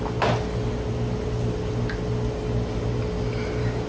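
A metal ladle clinks once against a stainless cooking pot about half a second in while enchilada sauce is ladled, with a much fainter tick about two seconds in, over a steady low hum.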